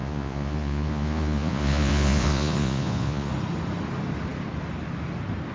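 Boeing 737-800 with CFM56-7B turbofan engines flying overhead: a broad jet rumble that swells to its loudest about two seconds in, with a high hiss that sweeps down in pitch as it passes, then slowly eases off.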